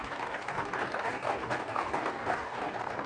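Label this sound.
applause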